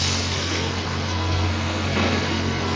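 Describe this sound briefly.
Fishing-rod making machine running with a steady low hum.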